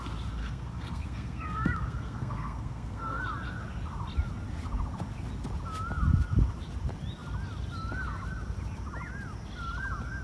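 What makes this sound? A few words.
bird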